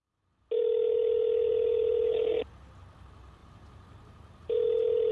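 Telephone ringback tone heard down the line: a steady tone lasting about two seconds, a two-second pause, then a second tone, as an outgoing call rings at the other end.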